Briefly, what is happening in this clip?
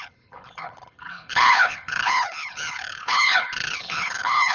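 A pair of demoiselle cranes calling back and forth, the male calling to the female. Their honking calls come in quick runs, almost without a break, with a few short pauses.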